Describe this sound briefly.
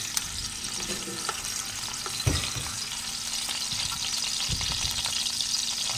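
Chicken thigh pieces sizzling steadily in hot olive oil in a metal pan, with a few short knocks as more pieces are laid in with tongs.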